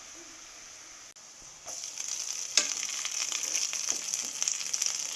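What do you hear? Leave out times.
A raw-mango tempering sizzling in a frying pan.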